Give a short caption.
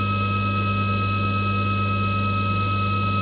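CNC milling machine's spindle running steadily with an even whine while a small ball end mill takes a light 3D scallop finishing pass around an aluminium pocket.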